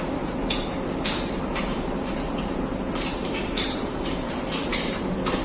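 Eating noises: irregular small clicks and smacks of chewing, with the crinkle of the egg rolls' paper wrappers being handled, over a faint steady hum.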